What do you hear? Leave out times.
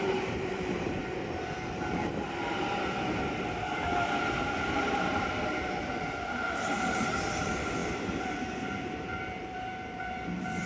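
Hanshin 1000 series electric train running through a level crossing, its wheels rumbling on the rails and its motor whine falling in pitch, while the crossing bell rings steadily.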